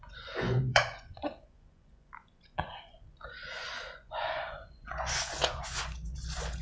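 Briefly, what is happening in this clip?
A person eating spicy instant noodles up close: chewing and breathing in short noisy bursts.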